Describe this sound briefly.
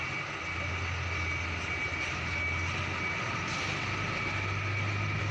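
Heavy diesel container truck running at low speed as it manoeuvres, its low engine drone rising and falling, with a high-pitched warning beeper sounding over it.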